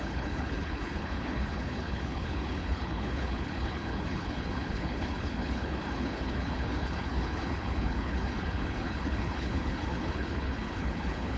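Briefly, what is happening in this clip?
Norfolk Southern covered hopper cars of a freight train rolling past: a steady rumble of steel wheels on rail.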